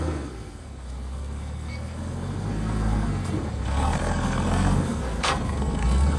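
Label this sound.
4x4 engine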